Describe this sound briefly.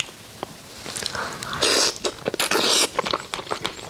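Close-miked biting and chewing of fish, with crisp crunches. Several loud bursts of crunching stand out over steadier, quieter chewing and mouth clicks.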